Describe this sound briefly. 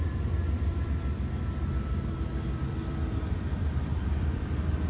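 BNSF GE diesel-electric freight locomotives running past, a deep engine drone that grows steadily louder as the lead units draw close, with faint whines gliding slowly in pitch.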